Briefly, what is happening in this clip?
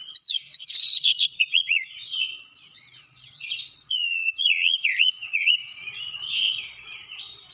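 Oriental magpie-robin singing loudly in phrase after phrase of quick rising and falling whistles and chattering notes, with short pauses between phrases.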